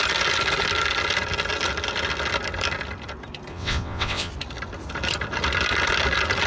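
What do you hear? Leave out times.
Hoverboard go-kart rolling over rough, cracked asphalt: a steady rushing rumble of the small hard wheels with the frame rattling.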